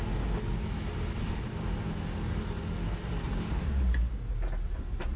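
Engine of a small open wooden passenger cart running as it drives up a sloping driveway. Its hum shifts and gets stronger about three and a half seconds in, and a few sharp clicks and knocks follow near the end.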